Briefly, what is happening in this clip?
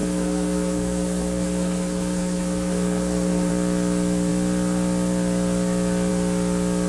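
Steady electrical mains hum, a buzzy stack of unchanging tones, over faint hiss.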